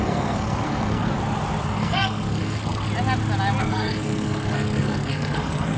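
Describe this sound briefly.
Distant shouts and calls from youth soccer players on the field, over a steady low mechanical hum that shifts pitch in steps a few times.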